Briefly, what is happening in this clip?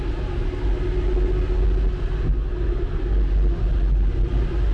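Alstom MP-05 rubber-tyred metro train running, a loud steady rumble with a constant droning tone over it.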